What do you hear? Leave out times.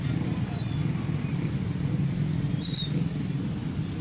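Motorcycle engine running steadily, a continuous low hum, with a few faint short chirps high above it.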